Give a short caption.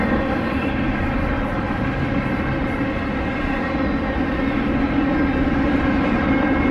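BNSF freight train passing.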